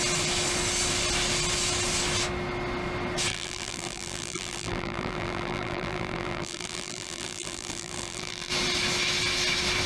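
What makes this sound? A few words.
sandblaster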